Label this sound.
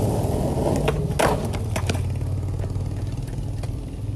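skateboard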